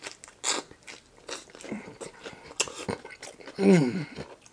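Crisp lettuce leaves crunching as a person bites into and chews a loaded lettuce wrap: a run of sharp crunches. About four seconds in there is a short falling hum from the eater.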